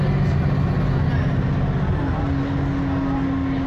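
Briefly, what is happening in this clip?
Dennis E40D double-decker bus heard from the upper deck, its engine and drivetrain running while under way. Its whine glides up and down in pitch as the bus changes speed.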